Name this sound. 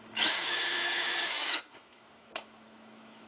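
cordless drill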